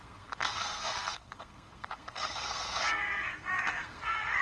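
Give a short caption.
Panasonic pocket radio modified as a Panabox ghost box, sweeping the FM band: faint clicks as it steps between frequencies, short bursts of static hiss, and clipped fragments of broadcast sound between them.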